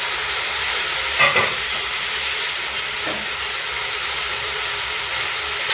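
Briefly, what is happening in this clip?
Marinated meat sizzling in a hot stainless steel pot as it starts to brown: a steady hiss with three short pops.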